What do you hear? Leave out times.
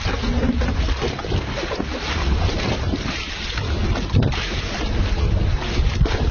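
Steady wind noise buffeting the microphone, over sea water sloshing around a small open boat.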